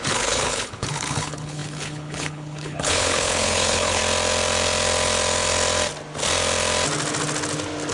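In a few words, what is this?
sewing machine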